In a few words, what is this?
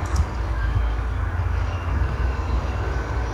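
excavator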